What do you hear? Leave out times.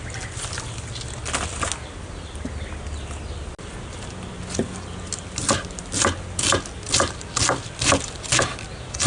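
Water splashing and pouring in a basin as water spinach is washed by hand.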